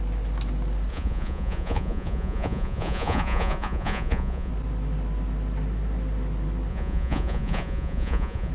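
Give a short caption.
Excavator's diesel engine running steadily under load, heard from inside the operator's cab, with a steady hydraulic whine. Scattered knocks and cracks.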